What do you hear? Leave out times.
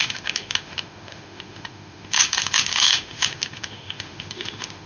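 Stickerless 3x3 Rubik's cube being turned by hand: its plastic layers click and clack in quick flurries of turns, with short pauses between flurries.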